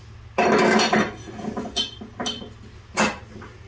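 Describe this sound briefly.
Sharp metal clinks and scrapes as a stamped steel mower-deck pulley and its spindle nut are handled and set onto the spindle shaft.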